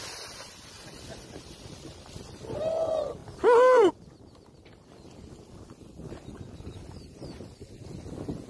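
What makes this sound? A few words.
voice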